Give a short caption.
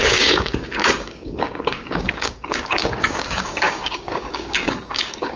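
Two people eating steamed pork momos close to the microphone: irregular wet chewing, smacking and biting clicks, with a few louder mouth noises now and then.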